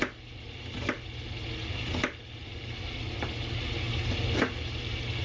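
Knife cutting an onion on a wooden cutting board: five sharp chops, about one a second, over a steady low hum and the sizzle of sliced sausage in a cast-iron skillet.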